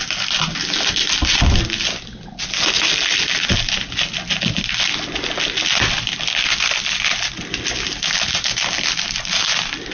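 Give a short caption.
Bubble wrap and clear plastic wrap being handled and pulled off long metal parts, crinkling and tearing in irregular bursts, with a few short knocks.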